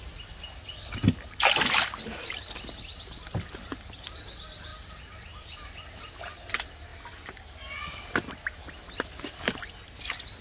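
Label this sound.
fish splashing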